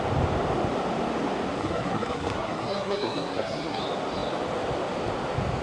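Steady rushing rumble of an electric train running along the track past the station platform.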